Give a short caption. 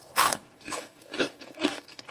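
Crispy Jollibee Chickenjoy fried chicken being bitten and chewed close to the microphone: irregular crunches and wet mouth sounds.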